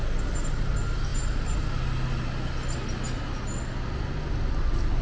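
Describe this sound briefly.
City street traffic: a steady wash of road noise and engines that grows louder through the stretch.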